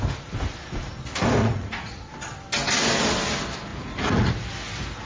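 Oven door opened and shut as a tray of cookies goes in: a knock about one and a half seconds in, a longer sliding rush around three seconds, and a softer knock a second later.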